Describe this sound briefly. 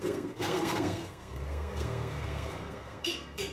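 Stainless steel utensils and pots clanking and knocking against each other and the sink as they are washed and rinsed by hand.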